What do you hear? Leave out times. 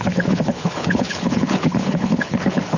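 Fanatic Falcon 106 TE slalom windsurf board planing at speed, its hull chattering and slapping rapidly and unevenly over small chop, with water rushing beneath.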